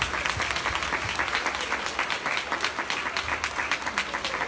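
Audience applauding: many hands clapping fast and steadily together.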